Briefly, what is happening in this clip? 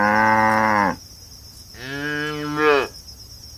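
Cattle mooing: four long, deep calls.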